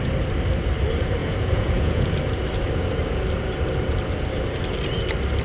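Riding noise from a moving bicycle: a steady low rumble of wind on the microphone and tyres on the road, with a few light clicks.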